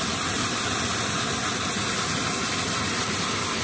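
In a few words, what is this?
noise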